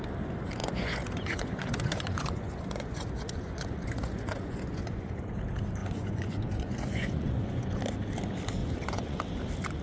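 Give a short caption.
Several raccoons crunching and chewing dry kibble, with many small crisp crunches and clicks, over a steady low background rumble.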